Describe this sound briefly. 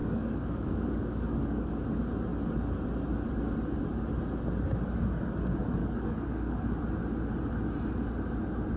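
Siemens P2000 light rail train running at speed, heard from inside the operator's cab: a steady rumble of wheels on rail, with a few faint clicks.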